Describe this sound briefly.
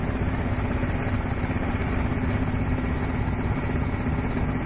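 Helicopter engines and rotor running steadily, heard from inside the cabin.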